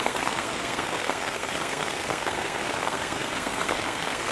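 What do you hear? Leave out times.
Heavy rain falling steadily: a loud, even hiss of drops on surfaces that stays constant throughout.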